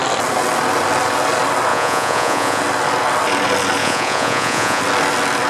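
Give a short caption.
Helicopter hovering, its rotor and engine making a steady drone that does not let up.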